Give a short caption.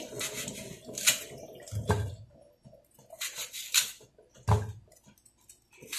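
A small knife cutting a peeled apple held in the hand, and apple pieces dropping into a glass jar with about ten separate dull knocks.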